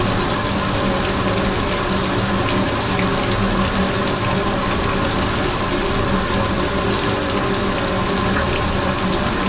Vyžuonos, Lithuania, small dam
combined recording of small dam: omni and geophone